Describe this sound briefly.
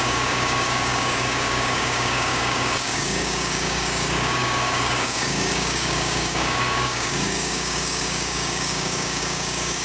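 Electric grinder with a cut-off wheel cutting through the rusted sheet-metal rocker panel of a Datsun 1600, running without a break.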